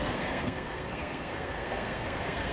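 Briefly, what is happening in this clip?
Dense city traffic heard from inside a moving car: engines and tyre noise.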